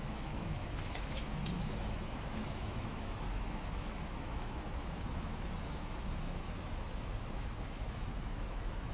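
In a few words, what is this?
insects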